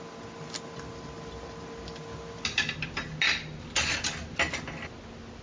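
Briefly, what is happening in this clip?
Kitchen utensils being hung on a white metal wall rack's hooks.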